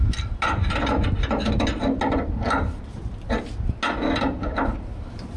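Hand ratchet wrench clicking in quick runs as a suspension bolt on the panhard bar mount is tightened, in two main bursts with a short pause between.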